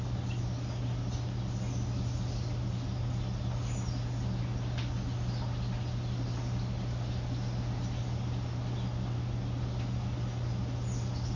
Soundscapes > Nature
Dryer, starling, red shoulder hawk and eve breezes 07/20/2022
Dryer, starling, red shoulder hawk and eve breezes
dryer, nature, red-shoulder-hawk, countryside, field-recording, starling, rural, birds, field-recordings